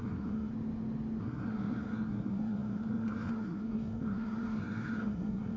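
Steady low hum over an even background noise, with faint soft sounds recurring about every second and a half.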